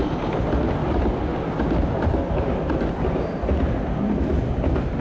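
Live steam model locomotive running on the layout's track, a steady rumble with rapid, irregular clicking from wheels and rolling stock on the rails.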